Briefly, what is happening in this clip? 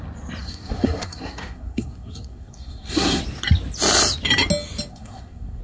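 A person biting into and chewing a piece of barbecue chicken close to the microphone.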